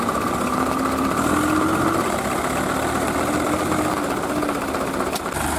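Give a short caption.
Diesel tractor engines running, the engine note rising and falling several times as the throttle is opened and eased off, over a steady hiss.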